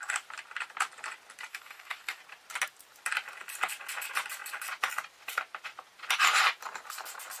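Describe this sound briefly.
Metal castings handled and set down on a workbench.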